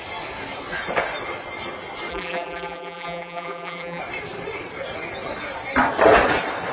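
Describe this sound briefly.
Low room noise.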